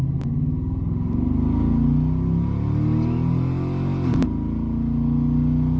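A 2003 GMC Sierra pickup's engine, fitted with a cold air intake, accelerating hard from a standing start on a timed run, heard from inside the cab. Its pitch climbs steadily, drops at an upshift about four seconds in, then climbs again.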